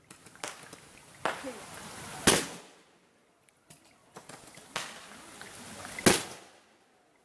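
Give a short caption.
Aerial firework shells bursting.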